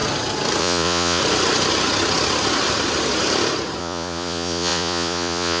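Several motorcycles running steadily as they circle the vertical wooden wall of a wall-of-death drome, their engine noise echoing round the boarded drum.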